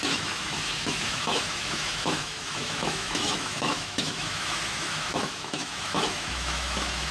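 Minced garlic sizzling in hot oil in a metal wok as a metal spatula stirs it, the spatula scraping and tapping against the pan about once or twice a second.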